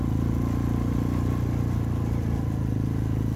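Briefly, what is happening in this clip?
250cc Jinling ATV engine running steadily while the quad is ridden along a dirt track.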